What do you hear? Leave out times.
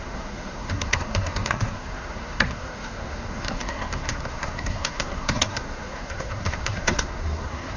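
Computer keyboard typing in irregular runs of keystrokes with short pauses between them, over a faint steady hum.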